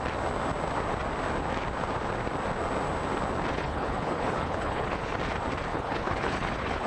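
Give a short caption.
Steady wind rush buffeting the onboard camera's microphone of a HobbyKing SkyEye FPV plane in flight, mixed with the drone of its electric motor and propeller.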